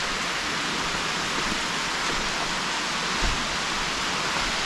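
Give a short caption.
Waterfall: a steady, even rush of falling water.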